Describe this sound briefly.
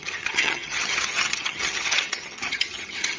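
Plastic instant-noodle wrappers crinkling as the packets are opened and emptied, with dry noodle cakes crackling as they are broken onto a ceramic plate.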